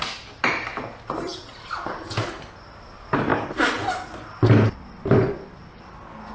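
Tyres mounted on wheels being tipped over and dropped flat onto a stack on a wooden pallet: a string of irregular thumps and rubber scuffs.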